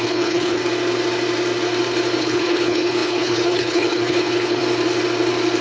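Harbor Freight 34706 wood lathe running at a steady speed, spinning a wooden workpiece held in a Nova chuck; its motor and drive hum evenly at one pitch throughout.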